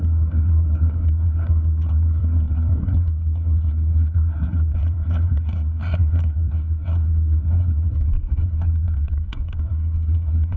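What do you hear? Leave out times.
Steady low rumble of wind and tyre noise picked up by a handlebar-mounted action camera on a mountain bike riding at speed.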